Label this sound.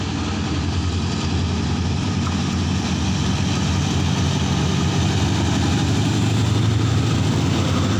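train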